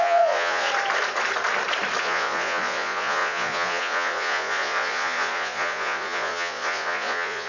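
Audience applauding, a dense steady patter of many hands clapping that slowly tapers off toward the end. A short held tone sounds right at the start.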